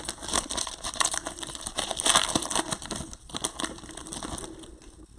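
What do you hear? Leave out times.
Foil wrapper of a Prizm basketball card pack being torn open and crinkled by hands in thin plastic gloves, crackling on and off.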